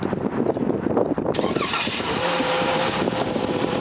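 A 2013 Chrysler Town & Country's 3.6-litre V6 started by the key fob's remote start: it comes to life suddenly about one and a half seconds in and settles into a steady idle.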